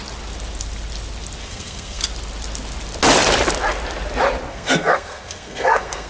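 A single handgun shot about three seconds in, sudden and loud with a short echoing tail, followed by a few softer scattered sounds.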